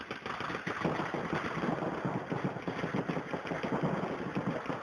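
Reball markers firing rapid, overlapping strings of compressed-air shots, a dense continuous crackle of shots, echoing in a large hall.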